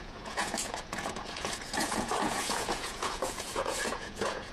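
Light rustling and crinkling of paper packaging and small tea sachets being handled, with scattered small taps and clicks.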